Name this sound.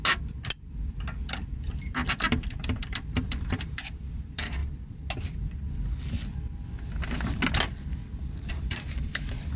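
seat hardware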